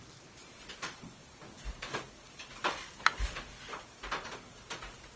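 A stir stick scraping and tapping against the inside of a small plastic paint cup as paint is scooped out, giving a scatter of irregular light clicks, with a couple of dull low knocks in the middle.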